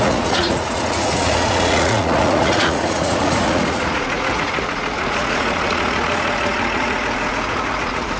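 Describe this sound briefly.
Diesel engine of a 6x6 trial truck labouring at low speed, its pitch rising and falling as it crawls over large rocks.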